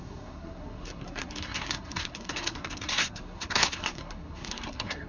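A bag being opened and handled by hand: a rapid run of crinkling, crackling rustles from about half a second in until near the end, loudest in the middle, over a steady low hum.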